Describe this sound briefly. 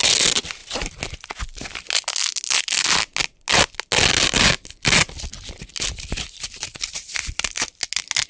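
Hook-and-loop (Velcro) fastener strips being ripped apart by hand over and over, a crisp, crunchy tearing. The rips come in quick runs broken by short pauses.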